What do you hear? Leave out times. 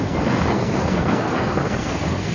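Yamaha WaveRunner FX HO Cruiser four-stroke personal watercraft running under way, its engine note rising and falling with the throttle. Heavy wind noise on the microphone and water spray run along with it.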